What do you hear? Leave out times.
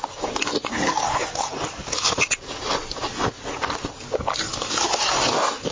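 Metal spoon scraping thick freezer frost, and crisp, crunching bites and chewing of the powdery frost close to the microphone: a continuous dense crackle with many small clicks.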